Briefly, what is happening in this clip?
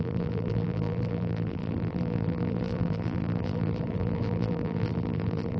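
Airliner cabin noise on approach with the flaps extended: a steady, loud rumble of the jet engines and airflow, with a constant hum running through it.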